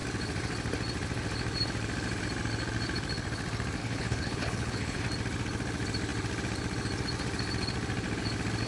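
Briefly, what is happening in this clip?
1953 John Deere 40 tractor's two-cylinder engine running steadily under load, driving a bush hog rotary cutter through tall grass.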